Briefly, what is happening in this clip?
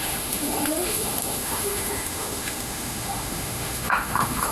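Round scad (galunggong) frying in oil in a pan, a faint steady sizzle.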